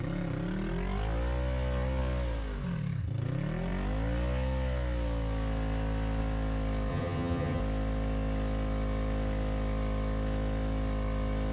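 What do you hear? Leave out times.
Side-by-side UTV engine revving up and down in long swells.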